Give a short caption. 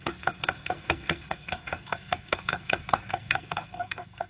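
Raw eggs being beaten in a wooden bowl with wooden sticks.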